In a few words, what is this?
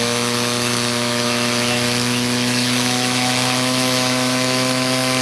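fire pump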